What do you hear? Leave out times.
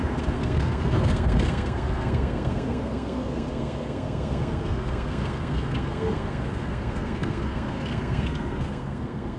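1977 Plymouth Fury's engine idling steadily while the car stands still, a low hum under general road and traffic noise, with a few short clicks and two brief louder swells.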